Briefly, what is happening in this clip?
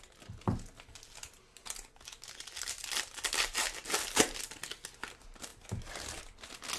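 Foil wrappers of Panini Donruss basketball card packs crinkling and tearing as they are opened by hand. The crackle is continual, with a few sharper clicks as cards are handled.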